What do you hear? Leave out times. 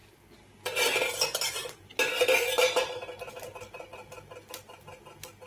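Metal spoon and fork tossing a tomato and onion salad in a ceramic bowl, scraping and clinking against the bowl.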